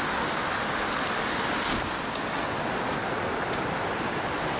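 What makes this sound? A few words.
river rapids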